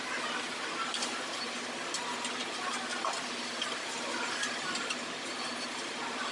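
Light metal clicks and taps from hand work on a car's clutch assembly being fitted, with one sharper click about three seconds in, over a steady low hum.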